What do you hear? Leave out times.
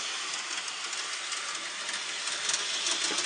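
Model railway train running on the layout's track: a steady whirring rattle of motor and wheels.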